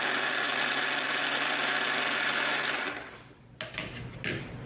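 Electric mixer-grinder running steadily, grinding tomato and mint chutney in its stainless steel jar, then winding down about three seconds in. A couple of short knocks follow.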